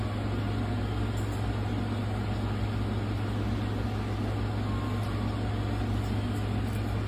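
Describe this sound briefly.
A steady low hum, like machinery running, holding level throughout with no clear events standing out.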